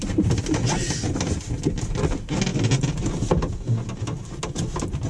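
Handling noise as a corrugated plastic waste hose and its rubber connector are worked onto a basin waste outlet: rubbing, creaking and squeaking of plastic and rubber, with frequent small knocks and a heavy rumble.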